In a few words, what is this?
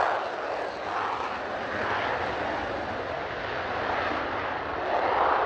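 jet engine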